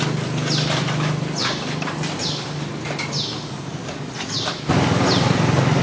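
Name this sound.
bird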